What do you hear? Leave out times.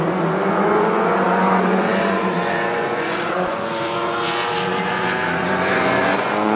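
Rally cars racing through a tight circuit, Renault Twingo hatchbacks among them: engines revving hard and falling back through gear changes and lifts, over and over, several cars heard at once.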